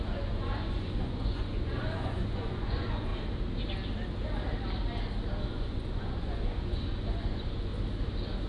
Lukang Longshan Temple, Lukang Township - Walking in the temple
Walking in the temple
Changhua County, Taiwan, 15 February